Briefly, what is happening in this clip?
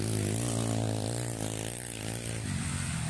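Drag-racing motorcycle engines revving and running, their pitch sweeping up and down several times as the bikes accelerate and ease off.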